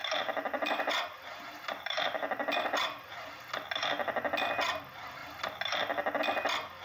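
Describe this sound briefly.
Amplified homemade sound box, a metal plate fitted with springs and a small mechanism, played through an effects pedal.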